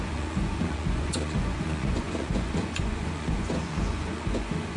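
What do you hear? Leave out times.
Steady low background hum.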